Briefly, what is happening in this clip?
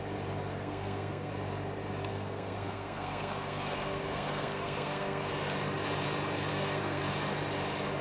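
Freezer condensing unit running: steady electric hum of the refrigeration compressor with the condenser fan's air noise.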